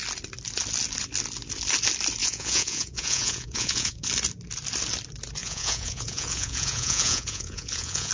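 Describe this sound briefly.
Plastic packaging crinkling and rustling as it is pulled off fan parts by hand, with sharp crackles and tearing-like rips. It is dense for most of the time.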